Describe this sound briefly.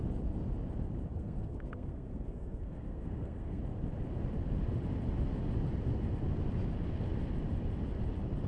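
Steady, loud wind buffeting the microphone of a selfie-stick camera as the paraglider flies, a low rushing noise without pauses.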